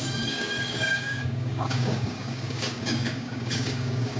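Butcher's meat band saw running with a steady motor hum as its blade cuts through a pork rib and loin cut, with a high whine from the blade in the first second or so. A few sharp knocks follow later.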